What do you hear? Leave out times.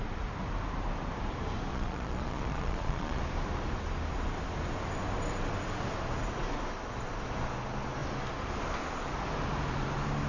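Steady road traffic noise.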